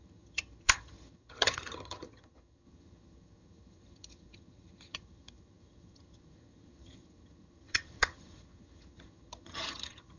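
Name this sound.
beads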